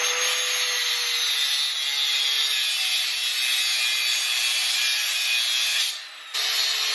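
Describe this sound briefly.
Handheld DeWalt angle grinder with a cut-off wheel cutting perforated steel angle, making two cuts. Each cut starts with the motor whining up to speed, runs under the grinding of wheel on steel, and ends with the whine falling away as the wheel spins down.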